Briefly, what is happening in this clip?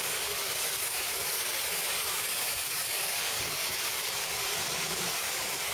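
Steady, loud rushing noise of wind and sea over the deck of a ship running at full ahead.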